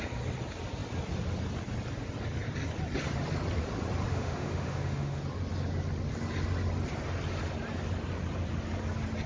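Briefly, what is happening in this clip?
A ferry's engine running with a steady low hum, with wind buffeting the microphone over it.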